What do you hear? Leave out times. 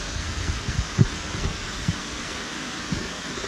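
A tall indoor waterfall, a sheet of water falling down a multi-storey wall into a pool, makes a steady, even rushing hiss.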